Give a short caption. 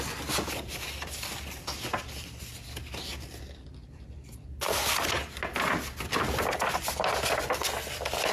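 Sheets of drawing paper being handled: faint rustles and light taps.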